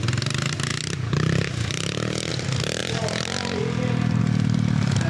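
Vintage scrambles motorcycles running along a grass track, engines pulling and changing pitch as they are ridden past, with some clattering over the engine note.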